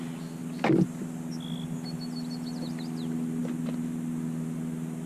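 A steady low hum, with a single sharp knock about a second in and a few faint high chirps after it.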